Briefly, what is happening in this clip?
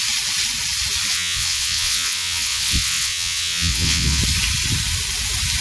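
Garden hose pistol-grip spray nozzle spraying water onto concrete.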